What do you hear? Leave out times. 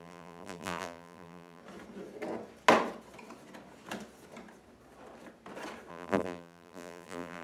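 Cardboard box being opened by hand: scattered taps and knocks of fingers working at the lid.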